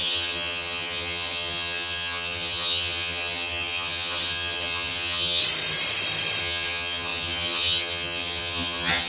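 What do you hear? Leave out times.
Small battery-powered toys running: tiny electric motors whirring and plastic gear mechanisms clicking.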